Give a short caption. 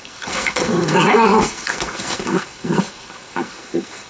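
Italian greyhounds play-wrestling, with play-growling.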